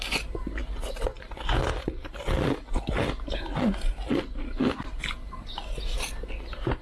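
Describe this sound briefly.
Close-miked biting and chewing of shaved ice and hard coloured ice chunks, many sharp crunches in quick, irregular succession.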